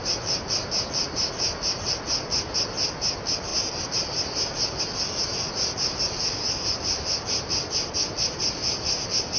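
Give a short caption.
Insects, cricket-like, chirping steadily.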